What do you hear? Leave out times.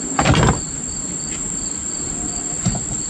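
Insects, crickets, chirping in a steady high pulsing drone.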